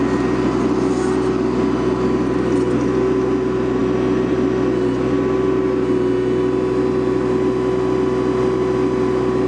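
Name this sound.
tractor engine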